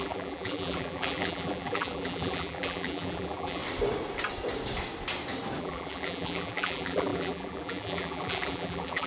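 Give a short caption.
Burger-bun production line machinery, with plastic modular conveyor belts and bun-handling mechanisms, clattering steadily with many rapid clicks and knocks.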